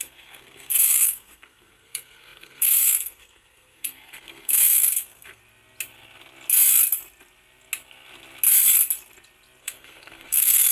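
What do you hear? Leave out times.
Automatic bandsaw blade sharpener working along the blade.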